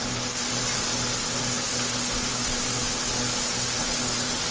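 Chicken drumsticks deep-frying in a pot of hot oil: a loud, steady sizzle, with a faint low hum underneath.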